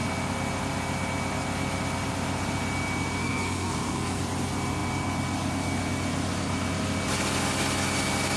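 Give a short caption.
Steady machinery drone of flight-line equipment with a thin high whine over it, while a KC-135 Stratotanker is being fuelled.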